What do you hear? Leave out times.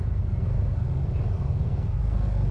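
Small motorcycle on the move, its engine running under a loud, steady low rumble of wind on the bike-mounted microphone, with other motorbikes close around.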